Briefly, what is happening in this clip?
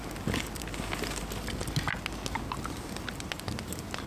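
Open wood fire crackling, with scattered sharp snaps and pops.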